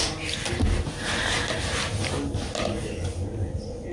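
Small colored counting cubes being handled on a table: a few light knocks and clicks as they are picked up and set down, the sharpest knock about a second in.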